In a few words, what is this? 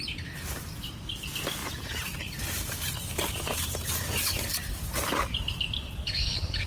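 birds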